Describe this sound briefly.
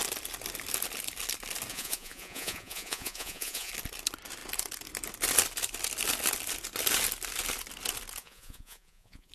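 Clear plastic bags of diamond painting drills crinkling and rustling as they are handled and shifted, a dense crackle of many small clicks.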